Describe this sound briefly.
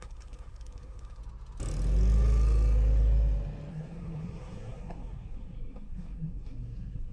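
Pickup truck engine idling steadily.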